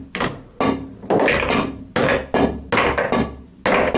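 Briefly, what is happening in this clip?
Pool balls clacking in quick succession as a row of balls is shot one after another in the 'machine gun' drill.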